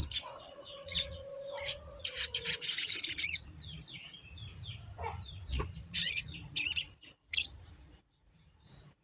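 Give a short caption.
Male olive-backed sunbird (sogon) calling: sharp, high chirps and fast twittering trills.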